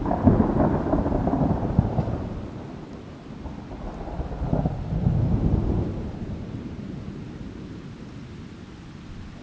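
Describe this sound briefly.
Thunder in a heavy rainstorm.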